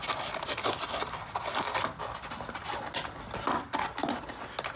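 Clear plastic coin capsules holding silver medallions clicking and scraping as they are handled in a velvet-lined presentation box. A series of irregular sharp clicks and short scrapes.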